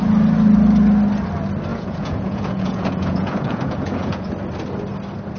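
Motor of a small rubber-tyred tourist road train humming steadily as it passes close by, loudest about a second in and then easing off. Light clicks and knocks follow as its open carriages go past.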